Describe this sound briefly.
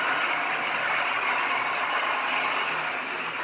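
Märklin HO model trains running on the layout: a steady whirring of the locomotive motors and the rolling of wheels over the metal track.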